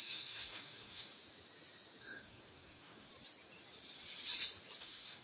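Steady, high-pitched chorus of insects chirring, with a brief rustle of dry rice straw being handled about four and a half seconds in.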